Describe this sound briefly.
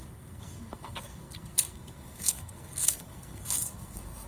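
Close-up crunching and chewing as a crisp white cracker is bitten.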